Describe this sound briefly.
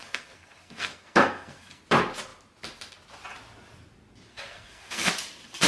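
A few short knocks and clatters, two of them sharp and loud.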